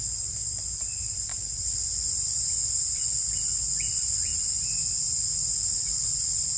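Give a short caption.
Steady, high-pitched chorus of insects shrilling without a break, with a few faint short bird chirps scattered through it over a low background hum.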